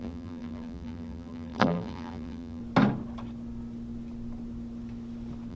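Two sharp knocks about a second apart as the instrument basket is set down into the ultrasonic cleaner's tank, over a steady low hum.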